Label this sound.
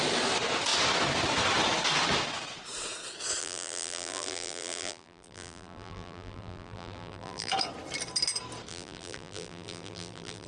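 factory machinery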